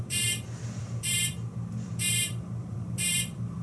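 Elevator car's fire-service buzzer sounding in short pulses, four buzzes about a second apart, over a steady low hum: the car has been placed in fire-service recall.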